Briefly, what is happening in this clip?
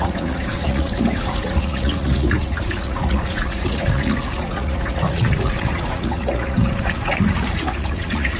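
Small waves lapping and trickling against the hull of a small boat sitting still on the water, with irregular soft slaps and splashes.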